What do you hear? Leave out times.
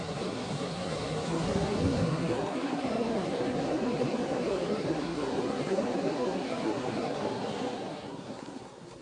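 Older packaged terminal heat pump (PTHP) running: its compressor's steady hum under the airy rush of the outdoor condenser fan.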